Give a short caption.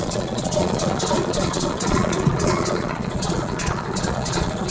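Onan Emerald Plus 5000 RV generator idling badly: a steady hum under rapid exhaust pulses, the sign of a set that is not running right.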